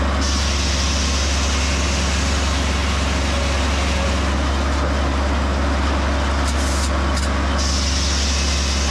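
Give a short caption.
Frick circle sawmill at work: a steady low drone from the mill's power unit.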